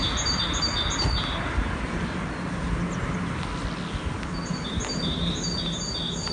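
A small songbird singing two short phrases of about five quick high notes each, one near the start and one about four and a half seconds in, over a low outdoor background rumble.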